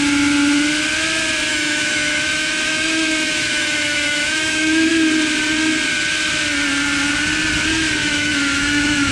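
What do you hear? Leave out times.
Cinewhoop FPV drone's brushless motors and ducted propellers whining, several close pitches shifting with throttle.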